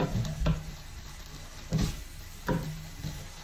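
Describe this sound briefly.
Wooden spoon stirring fried rice in a stainless-steel pot on the hob, with faint sizzling and irregular knocks and scrapes of the spoon against the pot.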